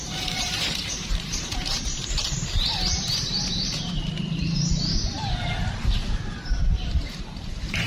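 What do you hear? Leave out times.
Birds chirping over and over in short high calls.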